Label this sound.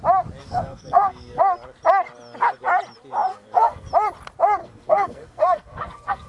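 sled dogs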